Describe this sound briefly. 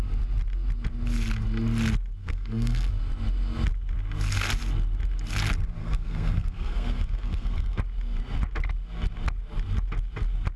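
Jet ski engine running, its pitch rising and falling, under a heavy low wind rumble.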